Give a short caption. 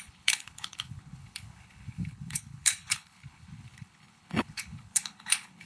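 Irregular metallic clinks and clicks of small hardware being handled: a bolt, nut and washers fitted through a drill chuck and wooden discs and tightened with an adjustable wrench.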